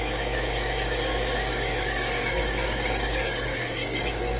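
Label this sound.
knife sharpener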